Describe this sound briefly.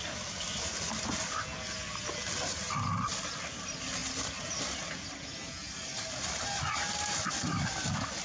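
Dogs moving through bushes and dry fallen leaves, with a rustling hiss throughout and a few short dog vocal sounds.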